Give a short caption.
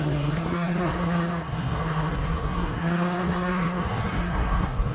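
Four-cylinder dirt-track race car engine heard from inside the cockpit, revving up and easing off again and again as the car is driven around the track.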